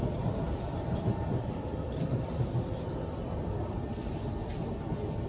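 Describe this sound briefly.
Kawasaki C151 metro train heard from inside the car while running on the track: a steady low rumble of wheels on rail with scattered clicks from rail joints.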